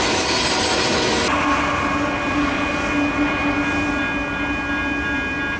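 Freight train boxcars rolling past close by. About one and a half seconds in, the sound changes abruptly to a steady tone of several pitches over fainter train noise, and the tone stops just before the end.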